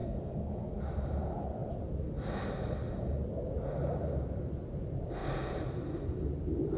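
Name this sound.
breathing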